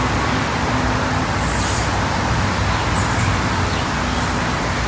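Steady low outdoor background rumble, with two short, faint high chirps, one about two seconds in and one a little after three seconds.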